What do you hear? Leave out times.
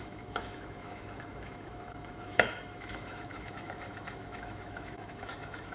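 Cake batter being stirred and whisked in a bowl, with soft scraping throughout.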